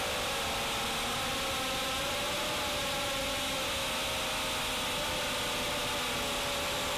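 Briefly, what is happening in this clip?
Brushless motors and propellers of a 250-size FPV racing quadcopter, heard from its onboard camera: a steady buzzing whine whose pitch keeps rising and falling with the throttle, over a constant hiss.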